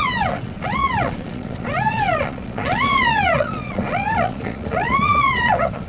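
Newborn kittens, eyes not yet open, mewing over and over: six high, arching cries about a second apart, made as they crawl blind in search of the mother cat's teat.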